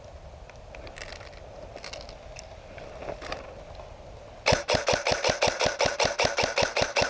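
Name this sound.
airsoft gun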